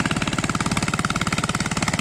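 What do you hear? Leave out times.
Samyak power tiller's single-cylinder diesel engine running steadily under load while its cage wheels churn through wet paddy mud.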